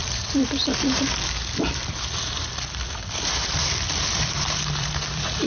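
Thin disposable plastic gloves crinkling and rustling as gloved hands handle a wet newborn puppy: a continuous fine crackling hiss.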